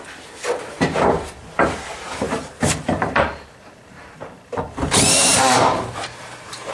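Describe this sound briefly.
Several knocks and scrapes of a plank of 9-ply Baltic birch core stock being handled on an aluminium rail jig.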